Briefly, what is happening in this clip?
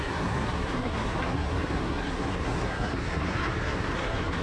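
Go-kart engine running hard on track, heard onboard, its note slowly climbing and dipping as the kart accelerates and slows, over a heavy rumble.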